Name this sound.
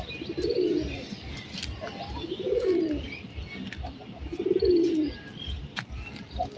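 pigeon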